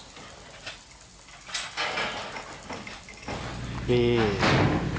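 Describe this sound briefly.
Steel scaffolding pipes of a stage frame knocking and clanking as they are put up, with a few sharp metallic knocks.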